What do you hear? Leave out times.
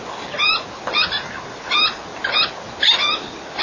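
Birds calling from a shrub.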